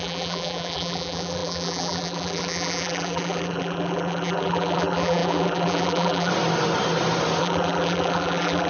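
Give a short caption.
Jet airliner's turbofan engines, an Airbus A320-family narrowbody on the ground: a steady rushing noise with a low hum and a thin high whine.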